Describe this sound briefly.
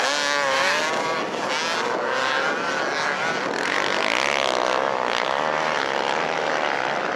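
Enduro motorcycle engines running hard on the race circuit, several at once, their pitch climbing and falling as riders rev, shift and pass.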